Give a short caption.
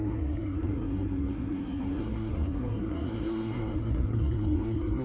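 1997 Tigershark personal watercraft's two-stroke engine running under way.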